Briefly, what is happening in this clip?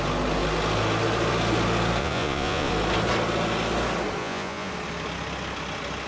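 Case 770 EX backhoe loader's diesel engine running, its pitch shifting up and down as the revs change while the machine drives and works.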